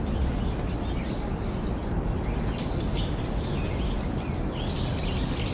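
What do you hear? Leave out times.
Small birds chirping in scattered bursts of short, high notes over a steady low background hum.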